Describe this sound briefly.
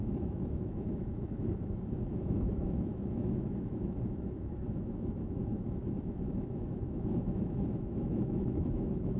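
Steady low rumble of road and engine noise heard inside a car's cabin while driving at highway speed.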